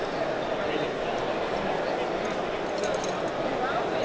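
Light metallic clinks and jingles from a metal ring and a small metal piece hanging on it being handled, in a few quick bursts in the second half. The clinks sit over steady crowd chatter.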